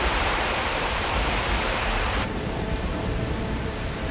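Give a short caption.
Heavy rain falling steadily, with a low rumble underneath.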